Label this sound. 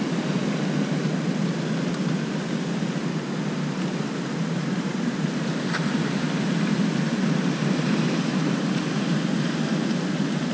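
ambient noise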